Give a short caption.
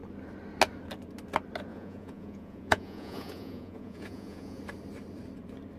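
A knife cutting through the corners of a cut-out in a plastic box lid.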